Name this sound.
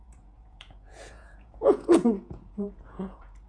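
laughter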